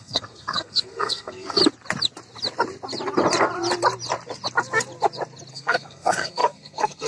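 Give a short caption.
A flock of Pekin bantam chickens clucking as they feed, in short calls that come and go. Many short clicks are scattered throughout.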